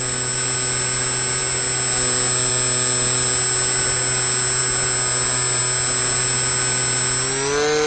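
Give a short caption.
Electric motor and propeller of an FPV model plane whining steadily in flight.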